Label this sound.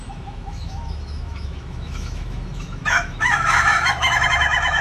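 waterhen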